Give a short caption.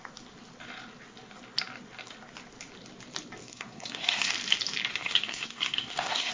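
Vegetarian mock chicken drumsticks deep-frying in a pan of hot oil: a steady sizzle full of small crackles and pops.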